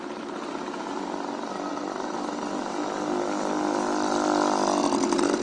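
Small motorcycle engine running steadily, growing louder as it comes close and passes, loudest about five seconds in.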